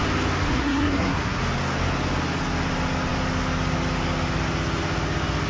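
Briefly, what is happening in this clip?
440-cubic-inch Ford Windsor small-block V8 with eight individual throttle bodies running under load on an engine dyno, held steady near 2,000 rpm.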